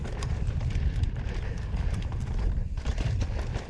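Mountain bike riding fast down a rough dry dirt trail: tyres rolling over dirt and stones with a steady low rumble, and frequent clicks and rattles from the bike jolting over bumps.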